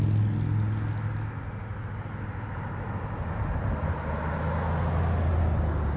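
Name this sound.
engine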